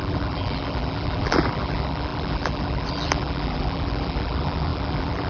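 Charcoal briquettes burning in high flames just after being lit with lighter fluid: a steady rushing noise with a few sharp crackles.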